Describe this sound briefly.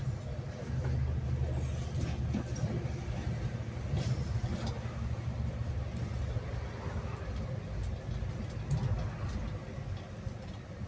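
Bus engine running as the bus drives along, heard inside the passenger cabin as a steady low drone with small rattles and clicks.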